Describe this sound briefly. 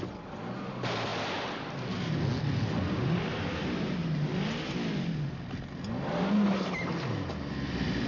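Chase-scene vehicle sounds.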